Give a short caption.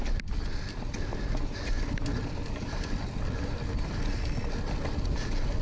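Mountain bike ridden fast down a dirt singletrack: wind buffeting the handlebar-level camera microphone over the tyres rolling on dirt, with a few sharp knocks and rattles from the bike as it goes over bumps.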